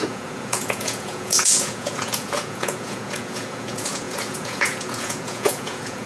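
Homemade glue slime, still a little sticky, squelching and clicking as it is kneaded, stretched and slapped on a countertop by hand. Scattered short wet pops, the loudest about one and a half seconds in.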